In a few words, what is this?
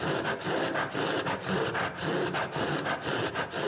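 panting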